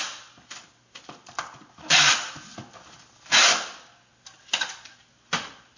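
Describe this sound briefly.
Packing tape ripping off a handheld tape gun as it is run across a cardboard shipping box.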